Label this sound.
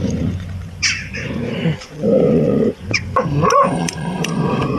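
dog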